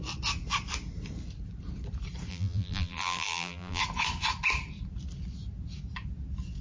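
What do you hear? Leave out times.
Metal clicks and clinks of a Bersa Thunder .22 LR pistol's slide and frame being handled and fitted back together, some clicks with a short metallic ring.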